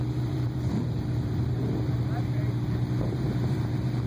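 Engine of a 1940 Ford Deluxe four-door sedan street rod running at low speed as the car rolls slowly past, a steady low engine note.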